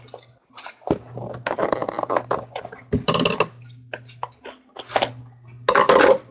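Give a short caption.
A stack of trading cards being handled: cards rustling and flicking against each other, with irregular sharp taps as they are set down.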